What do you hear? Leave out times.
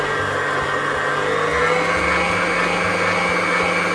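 Electric stand mixer running steadily as it beats a cream cheese and condensed milk batter with eggs.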